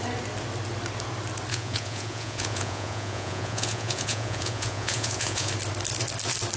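Water bubbling in a wok of Maggi instant noodles over a steady low hum. About two thirds of the way in comes a burst of sharp, crackly clicks and scrapes as a utensil works the noodle blocks against the metal pan.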